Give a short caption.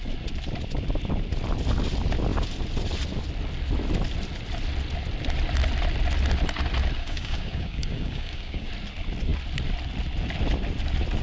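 Wind noise on the microphone of a camera moving along a dirt mountain-bike trail: a steady low rumble with frequent small knocks and rattles from the rough ground.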